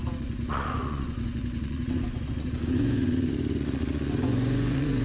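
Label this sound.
motorcycle engine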